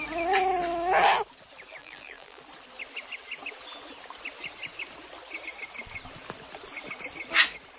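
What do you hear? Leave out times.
Insects chirping in fast repeated trains, with a steady ticking pulse above them.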